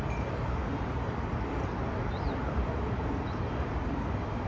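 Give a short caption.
Steady low rumble of distant city traffic and rail outdoors.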